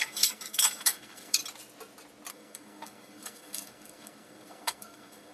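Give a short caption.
Light-tent frame tubes being pushed into plastic three-way corner connectors and handled: irregular clicks, knocks and light clatter.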